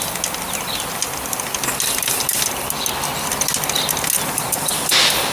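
Scattered light metallic clicks and taps of a spark plug socket on a long extension bar as a stuck, carbon-fouled spark plug is unscrewed from the VW 2.0 TSI engine, with a faint steady hum under it. The clicks start about one and a half seconds in and come irregularly, a few a second.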